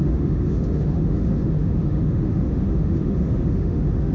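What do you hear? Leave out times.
Steady low rumble of an Airbus A321's jet engines and rushing airflow, heard inside the passenger cabin in flight, with a faint steady hum.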